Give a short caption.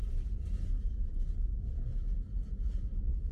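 Steady low rumble of a moving train heard from inside the passenger carriage.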